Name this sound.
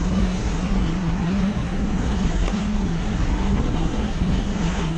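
ferry engine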